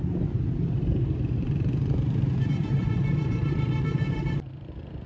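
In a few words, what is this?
road traffic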